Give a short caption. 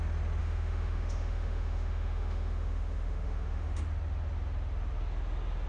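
Heavy diesel tow trucks running steadily under load.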